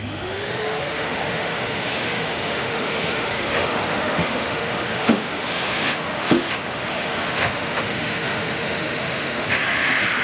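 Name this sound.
vacuum cleaner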